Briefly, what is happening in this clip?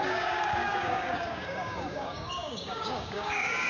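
Basketball game play in a gym: a basketball bouncing on the hardwood court amid the voices of players and spectators, all echoing in the large hall.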